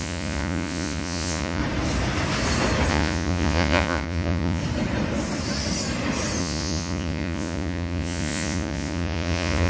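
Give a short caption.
BNSF double-stack container train passing close by: a steady rumble of wheels on the rails and cars running past, with a few knocks.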